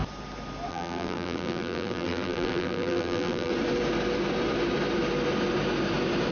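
A Class 390 Pendolino electric train moving at slow speed alongside the platform. Its electric traction equipment gives a steady two-note hum over rolling noise, growing louder over the first couple of seconds and then holding steady.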